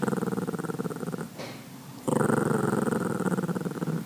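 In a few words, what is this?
dog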